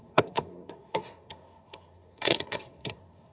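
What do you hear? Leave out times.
Gear being handled and set in place: irregular knocks, clicks and thunks, a dozen or so, over a steady low hum.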